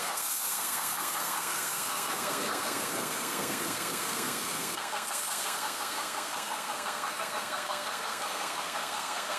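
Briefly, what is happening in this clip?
Fire truck engines running their pumps, with a steady hiss of high-pressure water streams from the hoses and ladder nozzle.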